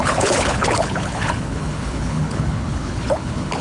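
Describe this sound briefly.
A hooked carp splashing and thrashing at the surface close to the bank as it is played in, in several separate bursts.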